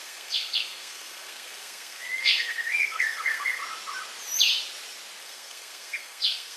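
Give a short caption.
Birds calling in short, separate chirps with a few falling notes.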